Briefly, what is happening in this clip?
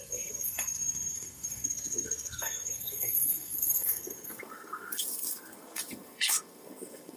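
Birds chirping now and then over a steady high-pitched insect whine, with a few soft rustles and clicks.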